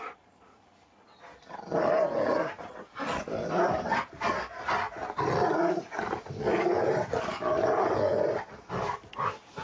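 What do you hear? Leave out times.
Two husky-type dogs growling and grumbling at each other in rough play, in two long loud bouts with a short lull between them.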